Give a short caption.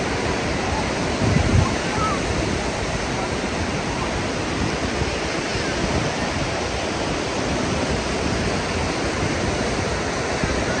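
Ocean surf breaking on a sandy beach: a steady wash of wave noise.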